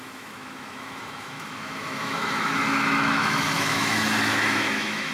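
A car driving past. Its engine and tyre noise swell to a peak about two and a half to four and a half seconds in, then fade away.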